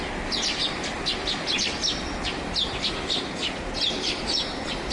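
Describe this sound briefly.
Small birds chirping: many short, high chirps, some in quick runs of two or three, scattered irregularly over a faint steady background hum.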